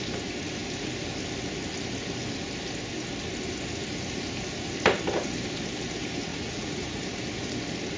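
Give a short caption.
Gar fish balls frying in shallow oil in a large pan: a steady sizzle. A few sharp taps stand out over it, the last a quick double.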